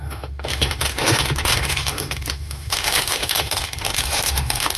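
Plastic snack wrappers crinkling as they are handled, a run of irregular crackles and rustles.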